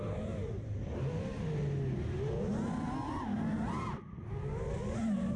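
FPV quadcopter's brushless motors and propellers whining, the pitch rising and falling with the throttle, with a short dip about four seconds in as the throttle is chopped and then brought back. Wind rushes over the onboard camera's microphone underneath.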